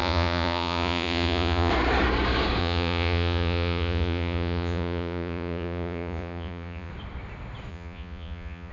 中琉紀念公園, Hualien City - in the Park
Traffic Sound, Birdsong, Aircraft flying through
Please turn up the volume
Binaural recordings, Zoom H4n+ Soundman OKM II
Hualien County, Taiwan, 24 February 2014